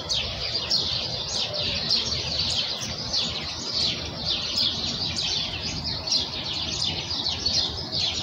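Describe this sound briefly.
Many birds chirping at once: a dense, steady run of short, high calls.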